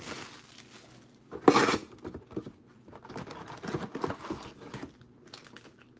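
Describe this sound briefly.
Plastic shrink wrap being torn and crumpled off a sealed trading card box by hand: irregular crinkling and crackling with a few sharper rips.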